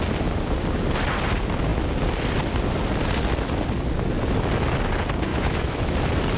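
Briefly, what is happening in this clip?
Freefall wind blasting across a skydiver's camera microphone, a loud continuous rush that swells and gusts.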